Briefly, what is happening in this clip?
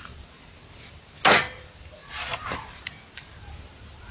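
Cut branches being handled at a woodpile.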